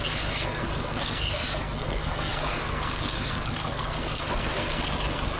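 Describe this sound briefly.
A small boat's motor running steadily at low speed, with water rushing and splashing along the hull.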